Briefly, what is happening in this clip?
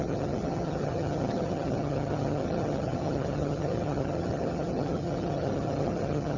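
Steady, even rushing drone of an aircraft in flight, heard from inside the refueling tanker: airflow and engine noise.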